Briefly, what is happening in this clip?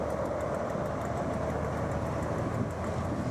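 InterCity 125 HST pulling away: the Class 43 power car's diesel engine runs steadily while the Mark 3 coaches roll past on the rails.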